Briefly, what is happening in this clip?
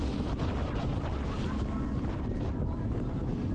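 Jet boat running at speed: a steady engine drone under heavy wind buffeting on the microphone and the rush of churned water from the wake.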